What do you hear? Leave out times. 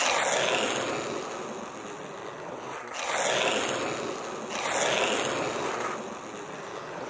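Skateboard wheels rolling on a concrete skate bowl in several swelling rushes.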